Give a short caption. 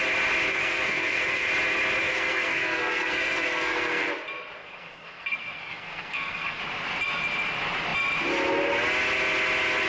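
Reading & Northern No. 425, a Baldwin 4-6-2 steam locomotive, running past with a steady rhythmic beat.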